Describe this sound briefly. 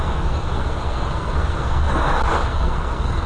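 Steady low road and engine rumble heard inside a vehicle driving on a rain-wet highway, with the hiss of tyres on the wet road.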